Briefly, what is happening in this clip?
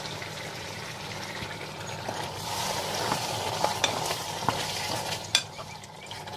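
Mutton curry with tomatoes and yogurt sizzling in a pot on high heat while a wooden spoon stirs it, knocking and scraping against the pot.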